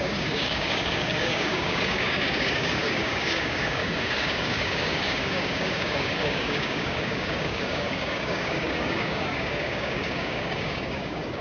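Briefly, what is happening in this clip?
A model steam locomotive and its rake of coaches running along the layout track, set against the steady hubbub of a crowded exhibition hall.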